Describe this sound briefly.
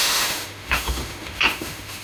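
Wooden rolling pin rolling out a slab of bread dough on a silicone mat over a stainless-steel benchtop: irregular sharp knocks and clatter against the steel, with several longer rubbing sweeps as the pin passes over the dough.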